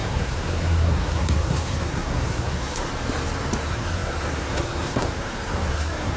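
A few short, sharp handling clicks and taps, about five of them spread through the middle, over a low steady hum.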